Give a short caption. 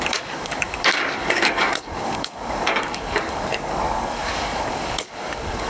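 Irregular sharp clicks and knocks of hard objects being handled, about eight in all with uneven gaps.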